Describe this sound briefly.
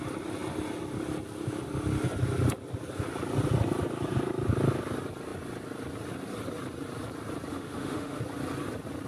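Small dirt-bike engine running under way on a rough dirt track, its pitch rising and falling with the throttle.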